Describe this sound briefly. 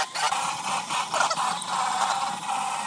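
A cordless drill spins a hole saw through a wooden panel.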